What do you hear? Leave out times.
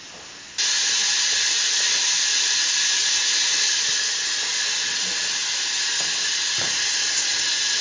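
Shower running.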